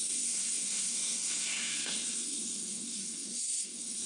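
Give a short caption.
GAAHLERI Mobius dual-action airbrush spraying paint at 0.12 MPa: a continuous hiss of air and paint that swells and eases as the lines are drawn.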